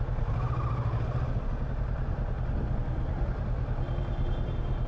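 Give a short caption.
Kawasaki Versys 650 parallel-twin engine running steadily at low speed in traffic, with road and wind noise on the bike-mounted microphone.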